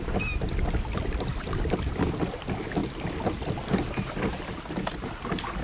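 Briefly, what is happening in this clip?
Water lapping and sloshing against a plastic kayak hull, with small knocks and a low wind rumble on the microphone.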